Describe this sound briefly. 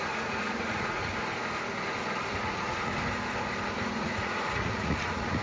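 Handheld heat gun running, a steady whirring blow of air that holds an even level throughout, with a few low knocks from handling.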